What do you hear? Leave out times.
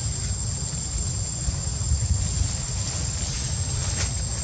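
Steady high-pitched drone of insects in the forest, with a low rumble underneath and a few faint ticks.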